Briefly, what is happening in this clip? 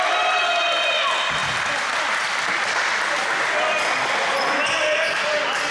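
Basketball game sounds in a gym: a ball bouncing on the hardwood and players and coaches calling out.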